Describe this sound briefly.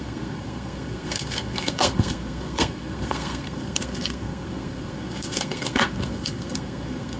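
Packs of 2023 Optic football trading cards being opened and the cards handled.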